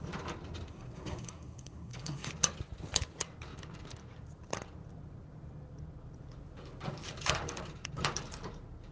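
Sharp clicks and taps from an African grey parrot moving about its wire cage, coming in scattered clusters with the loudest a little past two and a half seconds in, over a low steady hum.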